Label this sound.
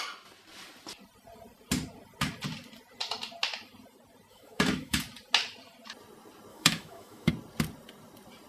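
water tap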